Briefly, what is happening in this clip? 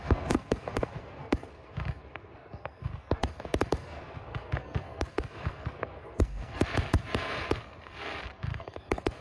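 Fireworks display: a rapid, irregular string of sharp bangs and pops as aerial shells and comets launch and burst.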